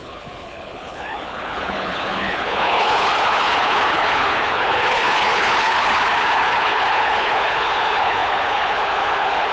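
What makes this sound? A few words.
crowd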